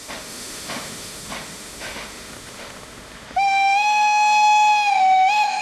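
Steam whistle of the Class 70 tank locomotive 70 083 sounding one long, loud, steady blast that starts abruptly about three and a half seconds in, after a low hiss. The pitch dips and wavers briefly near the end of the blast.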